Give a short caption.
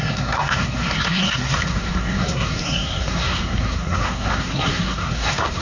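Beagles and a boxer playing.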